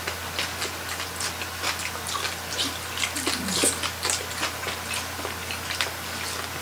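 Close-miked chewing and lip-smacking of several people eating soft roast pork with their hands: many small wet mouth clicks and smacks, with a brief hummed "mm" about three and a half seconds in, over a steady low electrical hum.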